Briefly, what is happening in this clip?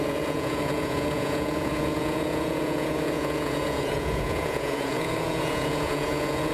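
Quadcopter's electric motors and propellers whirring steadily, heard from on board: a loud hum of several pitches that waver slightly as the motors adjust speed.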